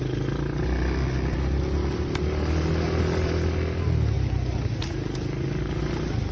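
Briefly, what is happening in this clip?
ATV engine running under way, its pitch shifting a few times with the throttle.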